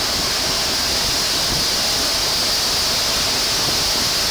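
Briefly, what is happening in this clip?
Steam-hauled passenger train behind 60163 Tornado, a Peppercorn A1 Pacific, running at speed, heard from an open carriage window: a loud, steady rush of air and running noise.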